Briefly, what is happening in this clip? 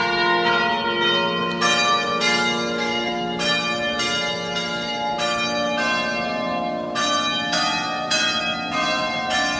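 Bells struck in a long, irregular run of notes, each note ringing on and decaying, with low hum tones sustained underneath.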